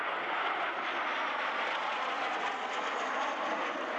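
English Electric Canberra PR.9's twin Rolls-Royce Avon jet engines as it flies past, a loud steady jet noise, with a faint high whine that falls in pitch about two and a half seconds in.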